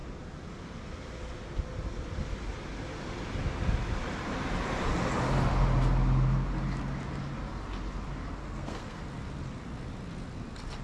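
A motor vehicle passing along the street, its engine and tyre noise swelling to a peak about five and a half seconds in and then fading, over steady background traffic noise.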